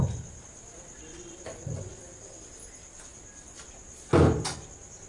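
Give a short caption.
Partly filled plastic bottle flipped again and again, landing on a cloth-covered table.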